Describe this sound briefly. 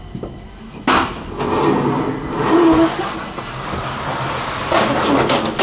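Stockholm metro train pulling into the station: a rising rumble with several loud clanks.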